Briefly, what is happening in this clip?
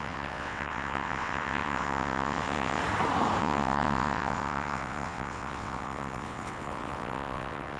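ELA 10 Eclipse gyrocopter's Rotax 914 four-cylinder engine running at low power, heard from a distance with its pusher propeller, over steady background traffic noise.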